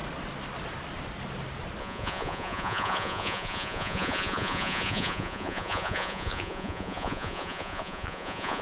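Water splashing and dripping around a sea kayak being paddled, with a busier stretch of splashes between about two and five seconds in, over a steady low rumble of wind on the microphone.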